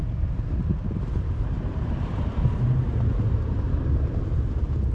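Wind buffeting the microphone over a vehicle engine running, the higher noise swelling for a moment about halfway through.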